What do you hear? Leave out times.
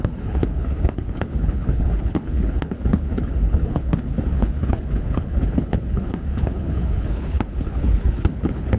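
Aerial fireworks display going off in a rapid, continuous barrage: deep booming bursts overlapping with many sharp crackles and pops.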